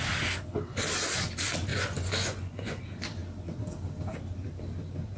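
Ramen noodles slurped off chopsticks in two short hissing pulls about a second apart, then quieter eating sounds with a light click a little past the middle.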